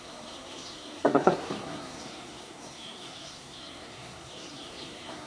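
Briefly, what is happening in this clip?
Outdoor background noise with birds chirping throughout. Sharp cracks stand out above it.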